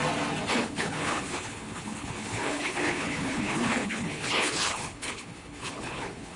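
Water jet from a hose spraying against the side of a truck, a hissing splash that swells and fades several times.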